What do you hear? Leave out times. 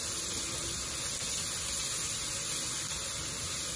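Garlic, onion and shrimp paste sizzling in oil in a metal wok while a metal spatula stirs them.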